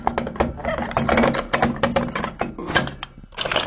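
Steel transmission parts of a Ford 10R140 10-speed geartrain clicking and rattling as a clutch drum and planetary assembly is lowered and worked down onto the stack, its splines and clutch teeth engaging. A rapid run of metallic clicks lasts about three seconds, with one sharper click near its end and a few more clicks just before the end.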